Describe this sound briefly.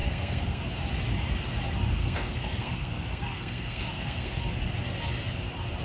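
Night ambience.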